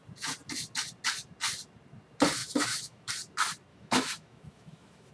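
Bristle brush scrubbing wet oil paint onto a canvas in about a dozen short, quick swishes, then stopping about four seconds in.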